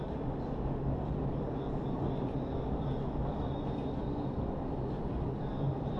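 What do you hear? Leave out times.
Bavarian Zugspitze Railway electric railcar running steadily along the track, heard from inside its driver's cab: a continuous low rumble of wheels on rail with a steady low hum.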